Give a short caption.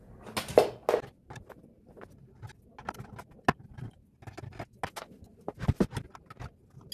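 Screwdriver working screws out of a circuit board inside an amplifier's metal chassis: irregular clicks, taps and short scrapes.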